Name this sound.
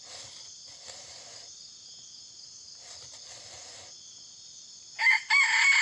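rooster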